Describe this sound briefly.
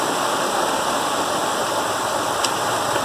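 Water rushing steadily through a gap in a beaver dam, a small cascade pouring into the creek below.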